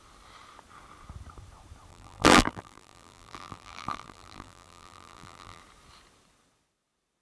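Footsteps and rustling through dry fallen leaves, with one loud sharp knock or crack about two and a half seconds in. The sound cuts out abruptly to silence about six and a half seconds in.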